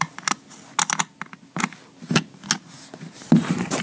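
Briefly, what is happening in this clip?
Irregular clicks, taps and scrapes of hard plastic from hands handling and working at a Trackmaster Thomas toy engine, in uneven clusters with quieter gaps.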